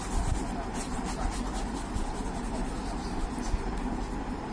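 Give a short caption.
Grey crayon rubbed back and forth on paper in quick repeated shading strokes, a steady scratchy rubbing.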